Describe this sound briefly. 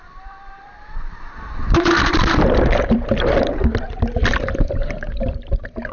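Whitewater rapid rushing steadily around an inflatable raft.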